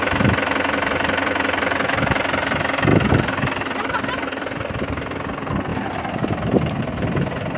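Tractor engine running steadily close by, with two dull thumps about a third and about five-sixths of the way through.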